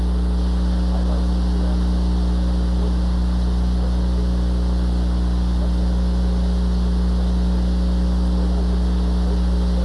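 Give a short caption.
Steady electrical mains hum with a stack of higher overtones, over a faint hiss.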